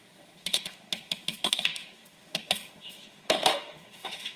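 A metal ladle and a bowl clicking and knocking against a stainless steel cooking pot: scattered sharp clinks, with a louder clatter about three and a half seconds in.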